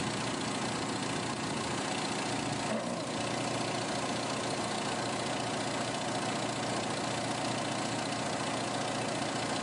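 1986 Jeep Cherokee XJ's 2.5 L AMC inline-four idling steadily at full operating temperature. It runs smoothly with its crankcase-ventilation vacuum leak repaired, though the scanner still shows the engine running lean.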